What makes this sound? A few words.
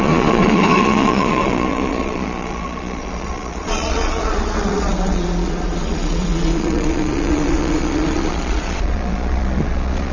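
train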